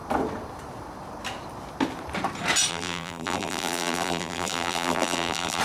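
Clattering, knocking and rummaging of assorted old metal and wooden hardware being handled and sorted. It starts with scattered knocks about one and a half seconds in and becomes a dense, loud clatter through the second half.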